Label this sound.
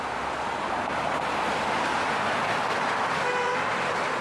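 car horn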